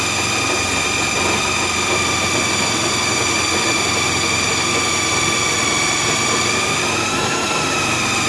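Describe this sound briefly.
A power drill spins a teak dowel in a homemade table-saw lathe, its motor giving a steady high whine over a rough rushing noise from the work.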